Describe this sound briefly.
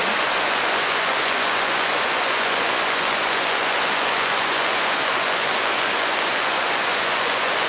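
Heavy rain falling steadily: a downpour with an even hiss.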